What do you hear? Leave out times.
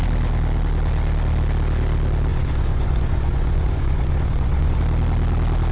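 Piper Archer's four-cylinder Lycoming O-360 engine and propeller during the pre-takeoff runup, heard from inside the cockpit.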